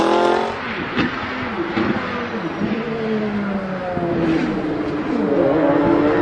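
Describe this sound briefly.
Lamborghini Murciélago R-SV GT1 race cars' V12 engines revving hard as they pass, the pitch climbing and falling again and again with throttle and gear changes.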